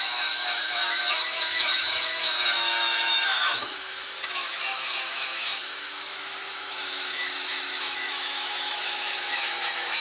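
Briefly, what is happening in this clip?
Milwaukee cordless grinder with a metal-cleaning attachment running against the sheet steel of a VW Beetle engine's fan shroud, stripping it to bare metal ready for TIG welding. It goes in several long runs with short pauses between them, its high whine wavering as it works.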